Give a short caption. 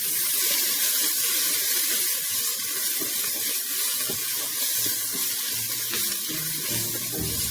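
Olive oil sizzling with a steady hiss as sliced spring onions and garlic fry in a stainless steel pot. A wooden spoon stirs them, with a few soft knocks against the pot.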